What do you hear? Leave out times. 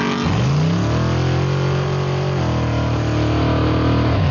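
High-horsepower off-road race engines at full throttle, an Ultra4 buggy and a 1988 Ford Bronco II racing head to head.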